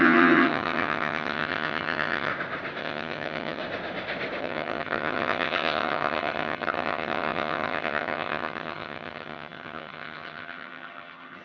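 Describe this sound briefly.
Union Pacific 844, a 4-8-4 steam locomotive, running past at speed with its steam whistle blowing.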